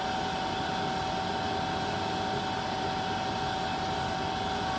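Steady mechanical hum with a constant high tone, unchanging throughout.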